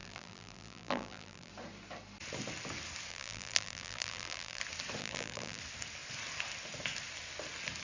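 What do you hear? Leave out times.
Chicken livers with green peppers and onions sizzling in a frying pan on a wood-burning stove.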